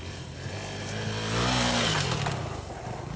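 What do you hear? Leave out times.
Suzuki V-Strom 250 SX motorcycle's single-cylinder engine running at low speed.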